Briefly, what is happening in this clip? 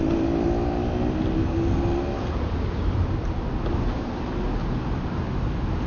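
Road traffic: a steady rumble of cars passing on a busy street.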